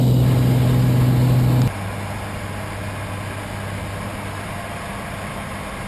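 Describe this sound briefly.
Cessna 182's engine and propeller drone, loud and steady, heard inside the cabin in flight.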